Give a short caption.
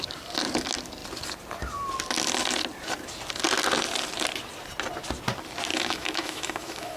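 Hands working a tomato on a wooden tabletop, rolling it and pulling at its skin: irregular short crinkling, tearing noises with quiet gaps between.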